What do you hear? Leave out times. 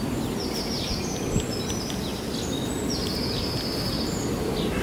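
Birds chirping outdoors.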